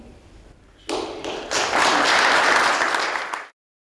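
A room of guests applauding, beginning about a second in and swelling a moment later, then cut off abruptly by an edit.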